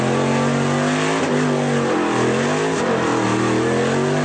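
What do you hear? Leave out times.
LS V8 engine of a lifted Chevy Silverado mud truck revving hard in repeated pulses as the truck churns through deep mud.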